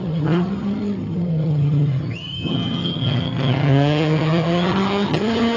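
Rally cars at full throttle on a tarmac road, their engine notes rising and falling as they rev, shift and brake, with short breaks in the sound. A high tyre squeal starts about two and a half seconds in and lasts just over a second.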